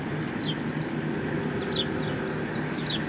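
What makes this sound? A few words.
birds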